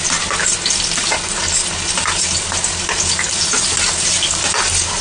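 Chopped onion sizzling as it goes into hot oil in an iron kadhai, with a few sharp clicks and scrapes of a knife pushing the pieces off a steel plate.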